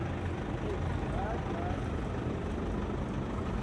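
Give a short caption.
Steady outdoor noise of idling and slowly moving car engines.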